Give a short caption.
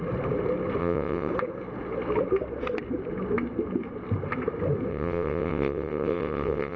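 Muffled underwater noise heard through a dive camera's waterproof housing: a steady low rumble with a faint hum and scattered small clicks.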